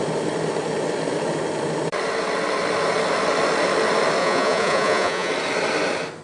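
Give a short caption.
Restored 1930s German gasoline blowtorch burning with a steady rushing noise. The level jumps abruptly several times.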